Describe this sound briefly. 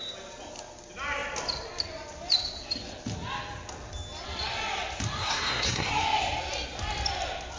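Basketball game sounds on a gym's hardwood court: sharp sneaker squeaks a few times and the ball bouncing. Spectators and players shout, and it all echoes in the large hall.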